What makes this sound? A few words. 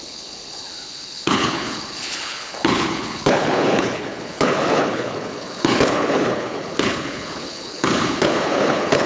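fireworks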